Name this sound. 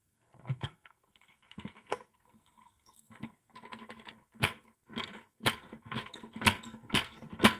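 lentils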